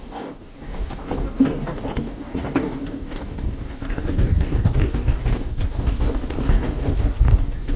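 Commencal Meta HT hardtail mountain bike rattling and clattering as it rides fast over rocks and roots. Tyre and wind rumble on the chest-mounted camera grow heavier about halfway through.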